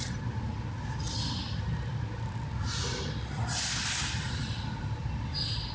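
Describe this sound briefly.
A steady low hum with faint scattered clicks and scratches over it, as a sharp X-Acto knife cuts and works the leather covering into a screw hole of a rubber shotgun recoil pad.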